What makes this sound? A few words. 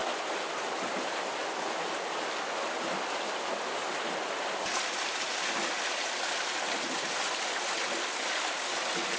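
water wheel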